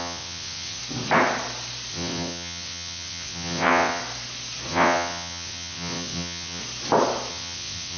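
Chef's knife shredding savoy cabbage on a cutting board, about eight chops roughly a second apart, over the steady hiss of bacon frying in a pan.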